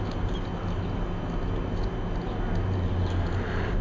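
A few faint clicks and ticks from handling the lens's metal mount ring and contact plate, over a steady low hum.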